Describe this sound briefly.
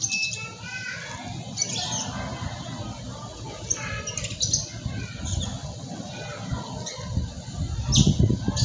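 Scattered metallic clicks and knocks of a wrench working on the back of a rear drum brake's backing plate.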